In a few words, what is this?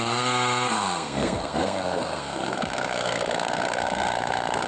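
chainsaw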